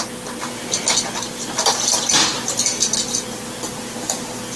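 Hard plastic Kamen Rider toy belts being handled and set down on a tabletop: a run of light clicks and clatter, busiest and loudest about two seconds in.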